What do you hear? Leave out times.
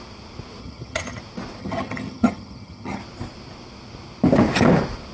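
Unboxing handling noises: scattered rustles, light clicks and scrapes from a moulded packaging insert and small plastic parts.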